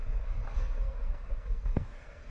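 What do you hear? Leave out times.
Ice hockey play in an indoor rink: skates scraping on the ice and a few sharp knocks of sticks and puck.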